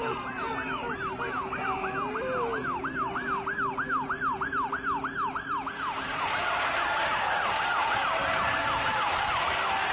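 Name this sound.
siren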